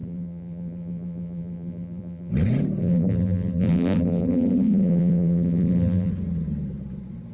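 Chrysler 300C SRT8's Hemi V8 exhaust, car standing still: it settles from a rev into idle, then is revved in two quick blips about two and a half and three and a half seconds in. The second is held longer, and its pitch falls slowly back to idle.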